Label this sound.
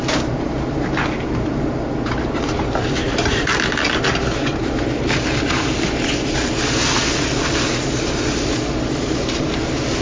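kitchen noise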